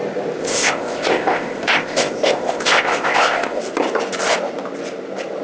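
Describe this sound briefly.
Tennis rally on a clay court: rackets striking the ball and the ball bouncing, heard as a run of sharp knocks, with shoes scuffing on the clay between them.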